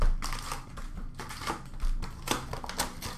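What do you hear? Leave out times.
Wrappers of 2019-20 Upper Deck SP Authentic hockey card packs crinkling and tearing as the packs are handled and ripped open, a run of short crackles.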